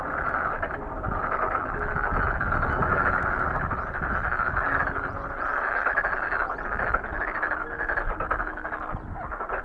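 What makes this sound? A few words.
frog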